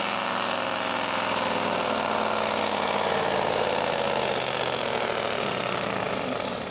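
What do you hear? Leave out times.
Diesel engine of the Renault pulling truck running at full throttle through a long, steady pull of the sled.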